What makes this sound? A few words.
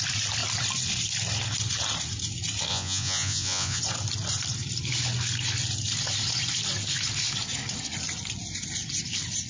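water splashing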